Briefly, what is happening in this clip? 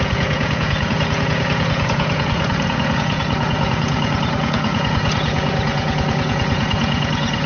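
Single-cylinder diesel engine of a two-wheel walking tractor, running steadily as it pulls its trailer through the rice stubble.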